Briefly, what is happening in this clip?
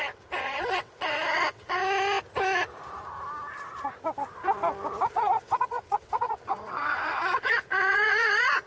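Chickens clucking in short, pitched calls.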